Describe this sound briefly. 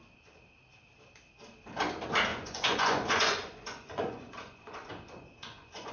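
A car's front bumper being handled and offered up to the front end: irregular knocks, scrapes and rattles as it is shifted against the body, coming in several clusters with quieter gaps between.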